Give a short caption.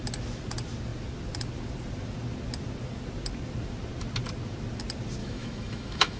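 Library room tone: a steady low building hum with sparse, irregular clicks of typing on a computer keyboard.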